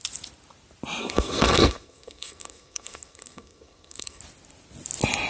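Crinkling and tearing of a food packet's wrapper, in a few short bouts, loudest about a second in.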